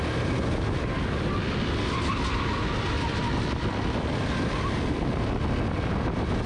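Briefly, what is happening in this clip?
Go-kart engine at racing speed, heard onboard, its revs dipping and climbing again as the kart goes through corners.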